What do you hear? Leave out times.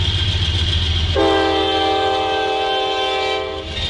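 Diesel locomotive's multi-chime air horn sounding for a grade crossing.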